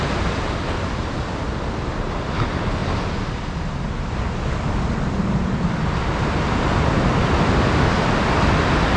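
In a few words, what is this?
sea waves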